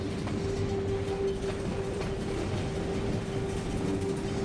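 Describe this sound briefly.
Freight cars, covered hoppers, rolling past over the rails with a steady rumble and clatter.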